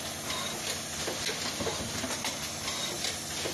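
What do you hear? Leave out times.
Automated card hot stamping machine running: a steady low hum under frequent sharp clicks and clacks from its pneumatic card-handling mechanisms.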